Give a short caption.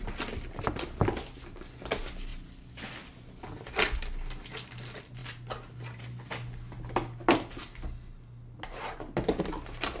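Plastic shrink wrap being torn and crinkled off sealed trading-card boxes, mixed with cardboard boxes being handled and set down.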